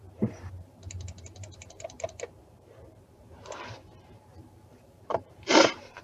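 Typing on a computer keyboard picked up by a video-call microphone: a quick run of key clicks, then a few scattered clicks. Near the end comes a short, louder noisy burst.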